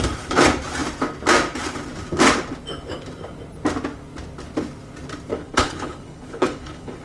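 Parsnip batons being tossed and moved by hand in a metal roasting tray: irregular knocks and scrapes, about one a second, the loudest in the first half.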